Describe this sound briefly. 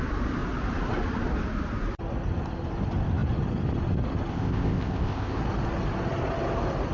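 City street traffic: cars running and passing, with a steady low rumble throughout.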